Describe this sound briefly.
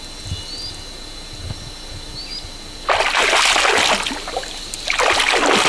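A hooked fish thrashing at the surface of the lake while being played on a fly line.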